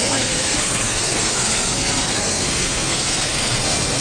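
Steady rushing of water: a loud, even hiss with no distinct events.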